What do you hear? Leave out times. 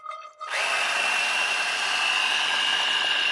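Small electric mini chopper (food processor) running as it blends basil pesto, with a steady high whine.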